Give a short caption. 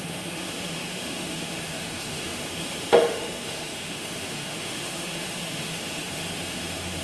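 Horizontal metal-cutting band saw running steadily, with a low hum under a hiss. Three sharp knocks stand out.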